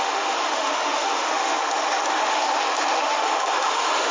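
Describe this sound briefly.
Paper being folded and creased by hand, with soft rustling and sliding over a steady background hiss.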